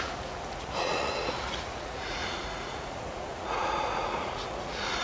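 A man breathing hard in slow, heavy breaths as he saws a bow drill, under the faint dry rasp of the wooden spindle turning in the hearth board.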